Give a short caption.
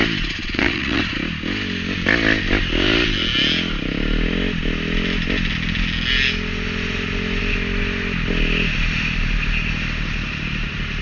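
Dirt bike engine running steadily while riding over a rough gravel track, heard close from the bike itself, with many sharp knocks and clatters over the bumps.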